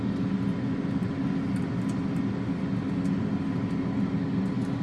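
Steady, loud machine hum with a few faint light clicks.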